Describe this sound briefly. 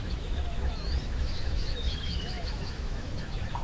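Wild birds chirping and calling with short, high, sweeping notes.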